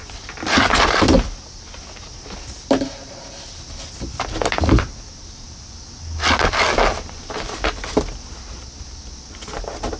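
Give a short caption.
Cat's paws and claws scrabbling on cardboard and a floor mat as it swats at a string toy from inside a cardboard box.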